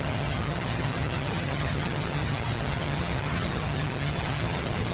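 Muddy floodwater rushing past in a torrent: a loud, steady rush of noise.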